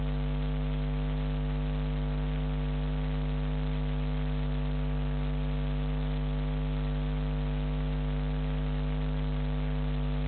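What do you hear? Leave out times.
Steady electrical mains hum with many evenly spaced overtones, unchanging throughout, over a faint hiss: electrical interference picked up by the webcam's audio rather than any sound from the scene.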